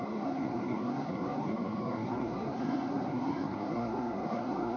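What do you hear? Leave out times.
A steady electrical or mechanical room hum made of several fixed tones, unchanging throughout. A few faint, brief high scratchy sounds come now and then, fitting a bristle brush stroking paint on the roadway.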